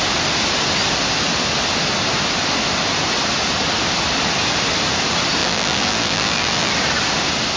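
Waterfall and river water rushing in a loud, steady roar with no breaks.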